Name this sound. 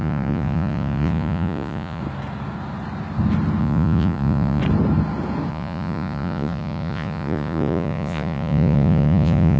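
fire truck engine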